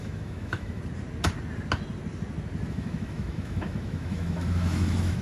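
Busy background noise at a street-side food stall: a steady low rumble with a few sharp clinks, like tableware, and a low motor hum that swells for about a second near the end.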